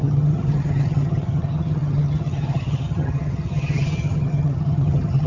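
Motorbike engine running steadily while riding along a town street, a low, even rumble with street traffic around it.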